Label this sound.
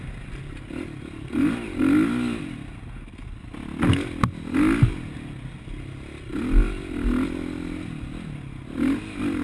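dirt bike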